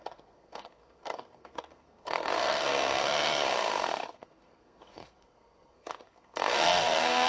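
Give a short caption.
Small model diesel engine with a newly made piston, driving a propeller.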